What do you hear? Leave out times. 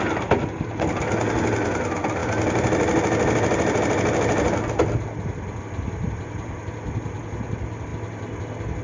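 Small electric domestic sewing machine stitching in short runs.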